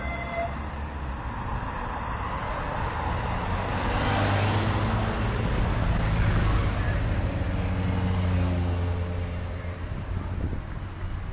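Police motorcycles and escort cars of a bike race caravan passing at speed. Their engine noise swells to its loudest about four and a half to six and a half seconds in and then fades.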